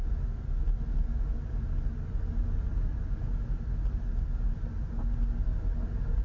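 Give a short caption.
Car driving with a steady low rumble of engine and road noise.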